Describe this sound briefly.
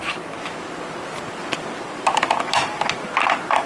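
Hard plastic clicks and rattles from a toy Kamen Rider Blade transformation belt buckle as a rouse card is slid into its card tray.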